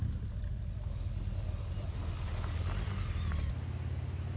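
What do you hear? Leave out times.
Motorcycles ride past at low speed with their engines running.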